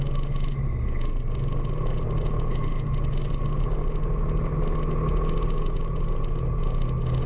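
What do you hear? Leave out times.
Motorcycle engine running steadily under way.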